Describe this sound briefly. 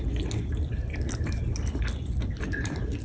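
Small dog chewing a piece of oat pancake, a faint, rapid run of wet clicks and smacks.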